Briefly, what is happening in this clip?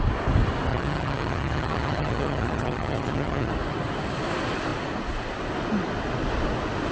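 Sea surf washing against the foot of rocky sea cliffs, a steady rushing wash.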